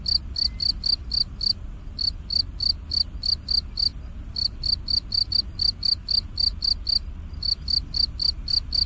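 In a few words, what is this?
cricket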